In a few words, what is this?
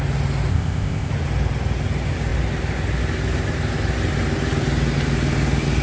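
truck engine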